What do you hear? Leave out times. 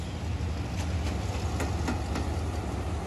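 Railway coaches rolling past on the rails.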